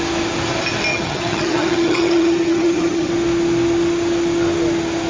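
A machine with an electric motor runs steadily: a constant hum at one pitch over an even whooshing whirr.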